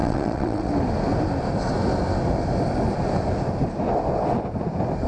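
Wind rushing over the camera microphone on a moving motor scooter, with the scooter's engine running underneath.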